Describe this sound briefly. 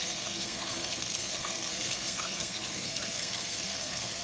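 Kitchen faucet running steadily into a stainless steel sink, the water splashing over a paintbrush as it is rinsed out.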